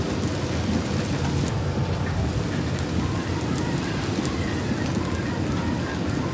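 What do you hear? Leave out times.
Egg batter sizzling on a hot flat-top griddle: a steady frying hiss.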